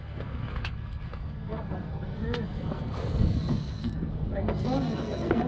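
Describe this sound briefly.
Wind buffeting the camera microphone on a small boat at sea, with water moving against the hull: a steady low rumble throughout.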